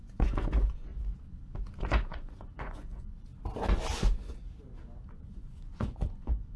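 Tabletop handling noises: a low thud just under half a second in, scattered light clicks and knocks, and a longer rustle about three and a half seconds in.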